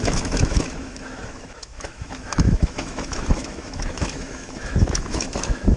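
Mountain bike running fast down a rough dirt trail: tyres rolling on dirt, the bike rattling and clicking, and heavy irregular thuds as it goes over bumps, the strongest a little under half a second in, just under two and a half seconds in, and near the end.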